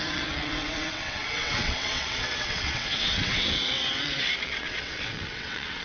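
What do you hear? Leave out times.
Two-stroke motocross bikes racing on a dirt track, their engines revving up and down as they pass.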